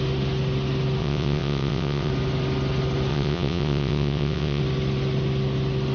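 Helicopter in flight: a steady drone of rotor and turbine with a fast low flutter from the rotor blades and a constant hum of several tones.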